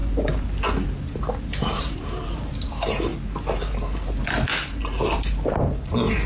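Eating and drinking at a table: sips and slurps from a glass mug, chewing, and light clicks of chopsticks against dishes and cups.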